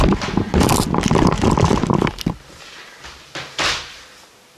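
Handling noise from the camera being carried and set down: rubbing, rumble and quick plastic knocks for about two and a half seconds, then quieter with a couple of light knocks.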